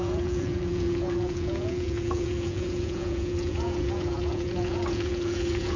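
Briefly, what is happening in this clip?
Meat frying in hot oil in a pan, sizzling as it is stirred, with scattered clicks and scrapes of the spoon against the pan and a steady hum underneath.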